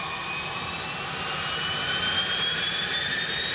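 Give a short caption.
Rescue helicopter's turbine engines running up on the ground as the main rotor spins up for take-off.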